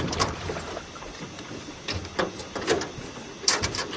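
Several short knocks and clicks at irregular intervals over a low background hiss.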